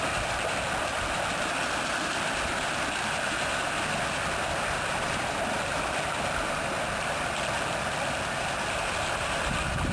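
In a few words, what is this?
waves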